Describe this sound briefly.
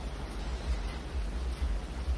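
Heavy rain falling on a city street, a loud, steady, even hiss, with a low rumble underneath.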